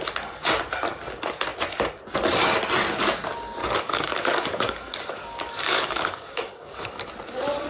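A paper mailing envelope being torn and pulled open by hand, in irregular bursts of crinkling, rustling and tearing.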